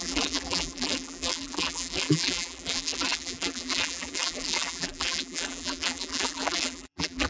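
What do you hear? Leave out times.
Hand digging tools chopping and scraping into dry clay soil, a rapid run of knocks and clatters of loosened clods.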